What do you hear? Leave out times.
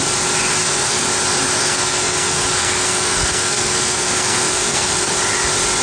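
A steady hiss with faint steady humming tones underneath, unchanging throughout, with no distinct knocks or clicks.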